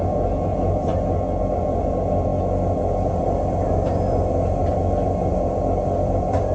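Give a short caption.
Cabin noise inside a British Rail Class 365 electric multiple unit on the move: a steady rumble of wheels on rail with a constant electrical hum. A few faint ticks come through on top.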